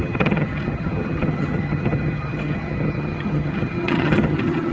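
Hong Kong double-deck electric tram running along its rails, heard from on board: a steady rumble with sharp clicks and clatter from the wheels on the track. About four seconds in, a strong steady hum sets in and holds.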